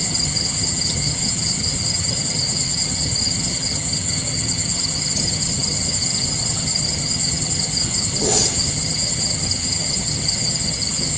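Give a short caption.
Steady chorus of crickets trilling.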